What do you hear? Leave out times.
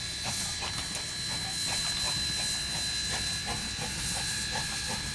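Restored 4-6-2 Pacific steam locomotive running past with its train: a steady hiss of steam over the low rumble of the moving train, with scattered light clicks from the wheels.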